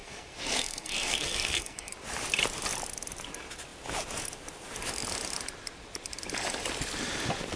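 Spinning reel being cranked against a hooked fish, its gears and mechanism clicking and whirring in uneven spells.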